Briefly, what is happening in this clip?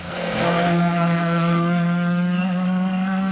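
Rally cars on a tarmac special stage coming through one after another at full throttle, engines revving hard and climbing through the gears with quick drops in pitch at each shift.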